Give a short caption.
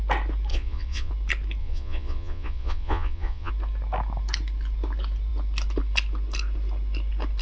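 Close-miked eating of a large black tiger prawn: chewing mixed with the crackle of its shell being pulled apart by hand, many short sharp clicks and snaps over a steady low hum.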